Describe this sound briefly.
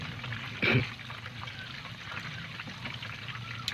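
Battered tofu stuffed with meatball filling deep-frying in a pan of hot oil: a steady sizzle with crackles, and a few sharp clicks as the tongs knock the pan.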